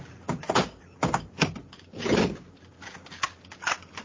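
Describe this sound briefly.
Brass door locks (chain locks, slide bolts and latches) being fastened one after another: a quick run of sharp metal clicks and clacks.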